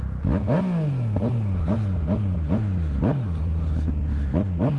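Yamaha XJ6 inline-four motorcycle engine revved in repeated sharp throttle blips, about two a second, each rev jumping up and quickly falling back, with wind noise on the microphone.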